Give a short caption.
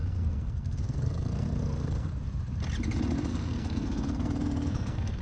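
Enduro motorcycle engine running while being ridden off-road, its revs rising and falling.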